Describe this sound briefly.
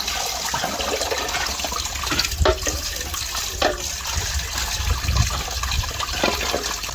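Thin stream of water running steadily from a spout into a clay basin, with splashing as leafy greens are rinsed by hand under it. A few sharper splashes stand out.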